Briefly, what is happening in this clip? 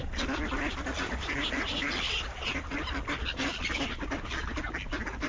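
A flock of ducks quacking continuously, with many calls overlapping.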